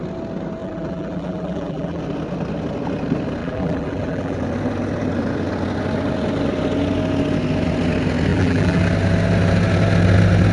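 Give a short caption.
Diesel engine of a Ford 5610S tractor running steadily. It fades as the tractor moves away and grows louder again as it comes back.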